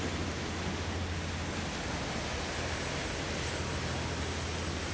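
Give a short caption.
Wind buffeting the microphone over a steady wash of waves and surf, with the low, steady drone of a large sportfishing yacht's engines underneath that grows louder at times.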